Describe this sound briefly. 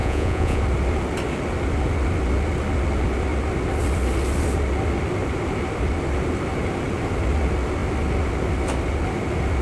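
Steady roar of a commercial kitchen's gas wok range and extraction hood, with scattered sharp clicks of a metal ladle against the steel wok as the chef stirs.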